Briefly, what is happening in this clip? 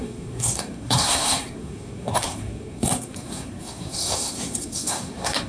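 Thin clear plastic bag crinkling and rustling in the fingers while small copper jewelry findings are shaken out of it. Light, irregular clicks and rustles are scattered throughout.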